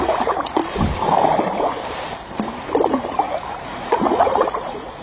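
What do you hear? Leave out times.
Kayak paddle strokes on alternating sides.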